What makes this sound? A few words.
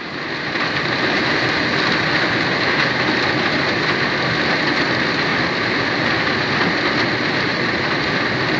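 water cascade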